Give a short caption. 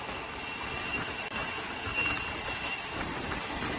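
A diesel-hauled commuter train running along the track: a continuous rumble of wheels on rail with frequent short knocks from rail joints.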